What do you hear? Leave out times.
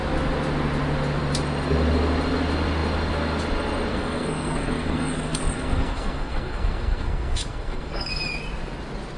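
Continuous welded rail work train moving on subway track.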